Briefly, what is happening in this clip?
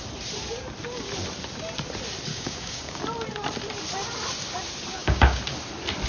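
Loose straw rustling and crackling as armfuls are pulled from a bale and scattered over the ground.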